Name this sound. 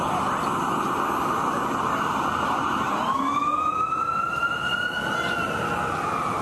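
siren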